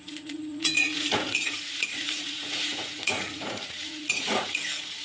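Chow mein noodles sizzling in a steel kadai while a metal spatula stirs and tosses them, striking and scraping the pan several times. The sizzle grows louder about a second in, over a steady low hum.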